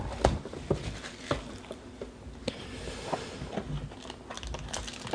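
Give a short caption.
Trading card box packaging being torn open and handled: crinkling wrapper, tearing and scattered sharp clicks of cardboard.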